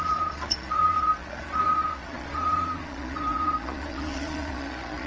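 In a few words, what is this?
reversing alarm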